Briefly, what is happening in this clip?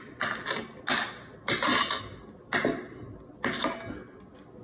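Metal fork and spoon scraping and clinking against a dinner plate as rice is scooped up, in about a dozen short strokes.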